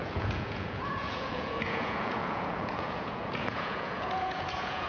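Ice hockey play in an echoing indoor rink: skate blades scraping the ice, sticks and pucks knocking, a low thud about half a second in, and voices calling out across the ice.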